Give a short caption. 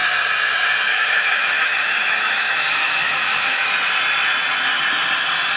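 H0-scale model trains running on the track.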